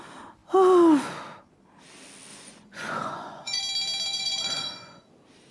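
A woman's short gasp with a falling voice, among breathy exhalations. Then a mobile phone ringtone plays for about a second and a half as an incoming call rings.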